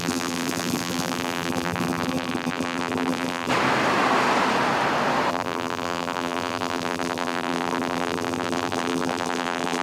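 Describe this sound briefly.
Street traffic: vehicles passing one after another, each engine and its tyre noise swelling and fading.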